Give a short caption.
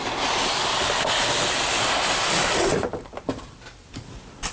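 Cardboard packaging being handled and opened: rustling, scraping and occasional knocks.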